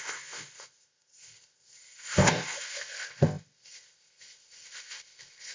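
Plastic bags rustling and crinkling as gloved hands handle them, with a dull thump about two seconds in and a smaller one about a second later.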